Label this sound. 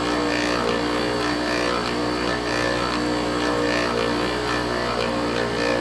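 electric motor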